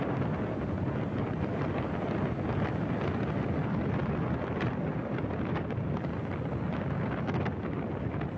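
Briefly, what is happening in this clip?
Steady rush of wind on the microphone of a moving Honda Click 125i scooter at about 40 km/h, with the scooter's engine and tyre noise running under it.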